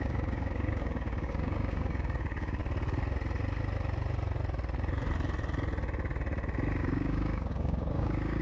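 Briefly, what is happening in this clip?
Suzuki motocross bike engine running hard while being ridden.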